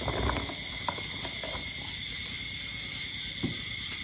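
Steady high-pitched drone of night insects, with one sharp knock right at the start as plastic baskets of bananas are set down on the ground, and a few faint knocks later.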